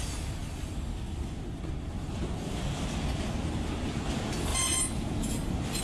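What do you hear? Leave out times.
Freight train boxcars rolling past, with a steady low rumble of wheels on rail. Short high-pitched wheel squeals come and go throughout.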